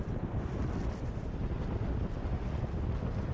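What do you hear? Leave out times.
Loud, steady wind rush buffeting the microphone of a camera on a moving Kawasaki Ninja 250 motorcycle.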